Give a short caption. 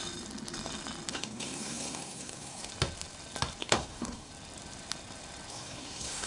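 Aubergine wedges coated in miso and olive oil sizzling and frying in hot oil in a frying pan.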